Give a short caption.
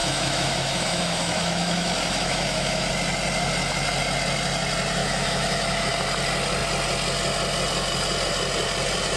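Diesel pickup truck engine idling steadily.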